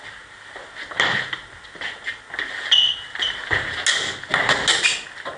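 Steel swords clashing in a sparring exchange: one sharp clash about a second in, then a quick flurry of blade strikes in the second half, some leaving a brief high metallic ring.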